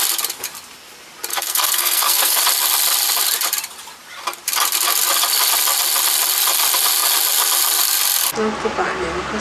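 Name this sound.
sewing machine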